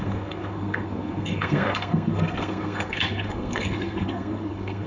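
Clicks and light rustling of plastic being handled: the opened housing of a Bluetooth neckband earphone and its cable moved about by hand, with the sharpest click about three seconds in. A steady low hum runs underneath.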